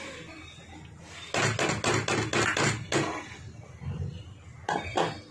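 Kitchen utensils clinking as a thick vegetable paste is knocked off a dish into a cooking pot: a quick run of about eight sharp clinks about one and a half seconds in, then two more a couple of seconds later.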